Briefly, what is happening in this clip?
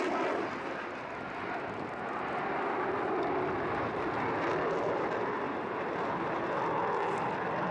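Jet noise from a Mitsubishi F-2 fighter's single F110 turbofan as it flies display maneuvers overhead, loud and continuous, with a sweeping, phasing whoosh as it passes and slow swells and dips in level.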